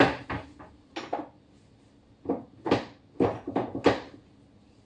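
Kitchen clatter of things being handled: a run of sharp knocks and clinks, about eight in all, the loudest just after the start and again around three to four seconds in.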